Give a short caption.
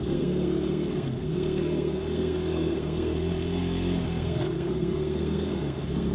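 ATV engine running at low speed as the quad crawls along a rough dirt trail, its pitch rising and falling with the throttle.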